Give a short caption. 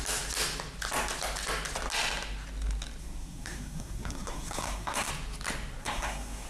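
Tarot cards shuffled by hand.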